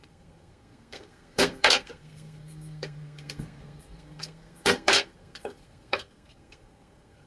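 Hammer striking a center punch against an enamelled steel baking pan: two sharp metallic taps about one and a half seconds in and two more about three seconds later, marking the points for drilling holes. A faint low hum sounds between the two pairs of strikes.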